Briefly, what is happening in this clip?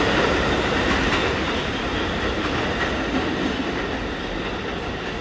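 New York City subway train running on the rails, its wheels clicking over rail joints with some squeal.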